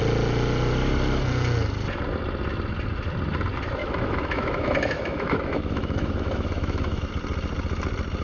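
Motorcycle engine running while riding over a rough dirt and gravel track, with wind and road rumble. The sound changes about one and a half seconds in and cuts off abruptly near the end.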